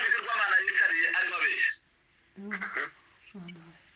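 Speech only: a voice talking for about two seconds, then a short silent pause and two brief bits of speech.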